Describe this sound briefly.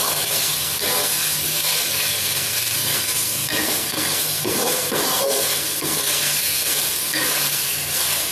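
A spatula stirring and scraping chicken frying in a thick masala in a kadai, over a steady sizzle with frequent clacks of the spatula against the pan.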